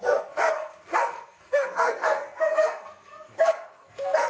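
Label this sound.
dog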